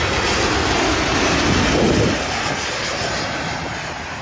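Jet airliner's engine rumble, swelling to a peak about two seconds in and then easing off.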